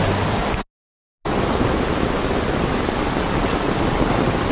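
Heavy rain pouring down, a dense steady hiss. It cuts out completely for about half a second about a second in, then resumes just as steady.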